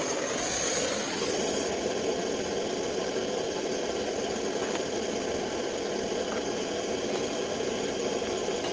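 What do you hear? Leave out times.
Gas blowtorch on a canister burning with a steady hiss of its flame.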